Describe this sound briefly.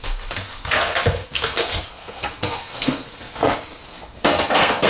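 Clear plastic packaging crinkling and cardboard box inserts rustling and scraping as they are handled, in irregular bursts with a few sharp knocks.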